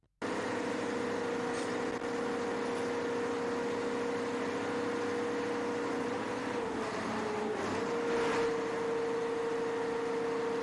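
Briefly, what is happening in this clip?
A boat's engine running steadily with a droning hum.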